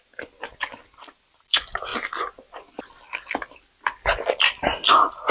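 Close-miked chewing of rotisserie chicken, with wet mouth smacks and clicks. The sounds are sparse at first and get denser and louder in the last couple of seconds.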